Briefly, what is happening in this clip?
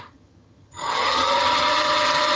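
Dremel rotary tool spinning a model part held in its chuck. It runs briefly and stops.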